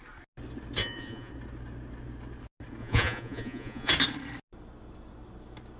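Cookware clatter on a stovetop: a single ringing metal clink a little over half a second in, then two sharp knocks of a pan about a second apart, the second the loudest, over a low steady hum.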